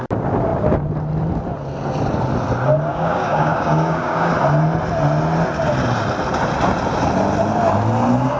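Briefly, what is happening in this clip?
Moskvich 412 rally car's four-cylinder engine revving hard, its pitch climbing and dropping again and again with throttle lifts and gear changes as the car drives the stage.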